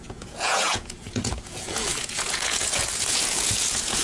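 Plastic shrink-wrap being torn off a sealed trading-card box: one loud rip about a second in, then crinkling and rustling of the plastic and cardboard as it is pulled away.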